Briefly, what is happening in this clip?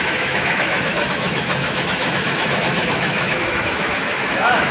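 Bottling-line machinery and bottle conveyors running, a steady, loud mechanical din without pauses.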